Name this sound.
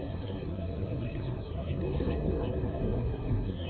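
bird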